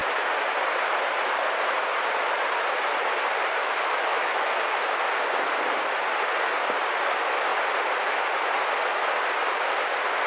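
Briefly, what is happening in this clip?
Muddy floodwater rushing in a torrent past an undercut road embankment: a steady, unbroken rushing noise.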